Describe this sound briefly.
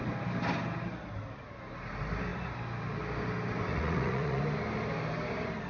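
Diesel engine of a side-loading recycling truck running as its lifting arm sets an emptied wheelie bin down.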